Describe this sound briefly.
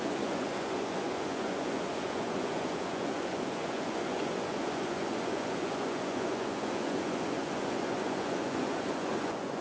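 Class III–IV whitewater rapids rushing steadily over rocks, a dense continuous roar of river water.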